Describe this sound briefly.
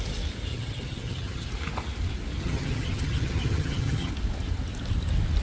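Low, uneven rumble of wind on the microphone over faint water noise from a person moving chest-deep in a canal.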